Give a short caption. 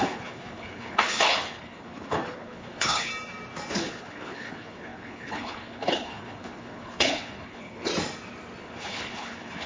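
Dishes and utensils clattering and clinking as dog food is dished out into bowls: irregular sharp clanks, a few ringing briefly.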